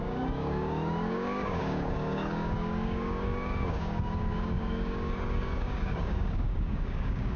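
Jeep Grand Cherokee Trackhawk's supercharged 6.2-litre Hemi V8 accelerating hard, heard from inside the cabin. The engine note climbs in pitch, drops with upshifts about a second in and again midway, climbs again, then eases off into road noise near the end.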